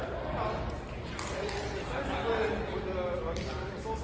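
Indistinct voices of people talking in a large reverberant hall, over a steady low rumble.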